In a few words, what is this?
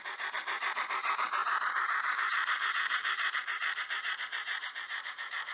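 model locomotive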